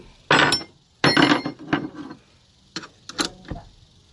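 Metal clinks and taps of a battery terminal clamp and spanner being fitted and tightened onto a car battery's post. Two loud clinks with a short ringing come in the first second and a half, then a few lighter taps.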